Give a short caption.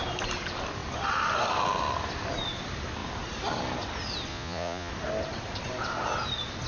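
A mixed flock of waterbirds calling.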